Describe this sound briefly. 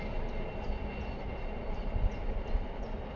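Distant freight train running along the main line: a steady, low rumble.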